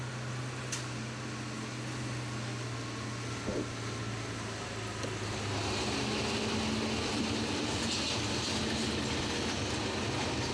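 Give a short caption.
Heavy army trucks driving past on a road with their engines running in a steady low rumble, a motorcycle among them.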